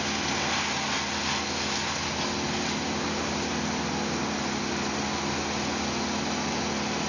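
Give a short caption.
An engine running steadily at a constant speed: an even drone with a strong hum and hiss above it, unchanging throughout.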